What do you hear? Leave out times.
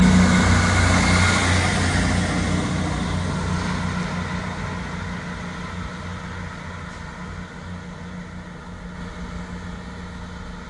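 Class 158 diesel multiple unit pulling away from a station under power.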